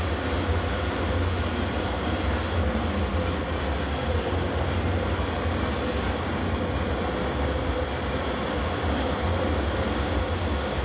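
Breddo LDT150 stainless steel liquefier running: its 25 hp bottom-mounted motor driving the bottom impeller, with a steady low hum and an even mechanical whir.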